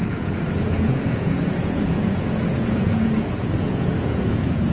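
Motor vehicle engine running close by with a steady low hum and rumble, as in street traffic.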